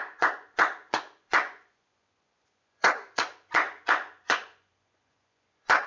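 Hands clapping a rhythm pattern read from rhythm cards. There are two runs of five quick claps, separated by a silent gap of about a second and a half, then a single clap near the end. The gaps are the rests ("sh") in the pattern.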